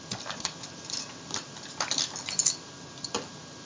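Makeup products clicking and clinking against one another as hands feel through a pile of them in search of the next item: a scatter of short, light clicks, busiest about two seconds in.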